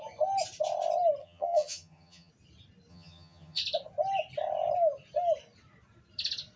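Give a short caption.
A caged spotted dove (tekukur) singing.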